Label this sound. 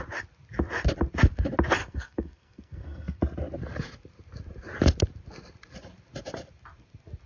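camera handling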